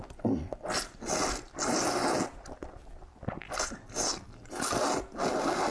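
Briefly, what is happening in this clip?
A person slurping rice noodles from a spicy tofu soup, close to a clip-on microphone: three long, loud slurps with wet chewing and clicks between them.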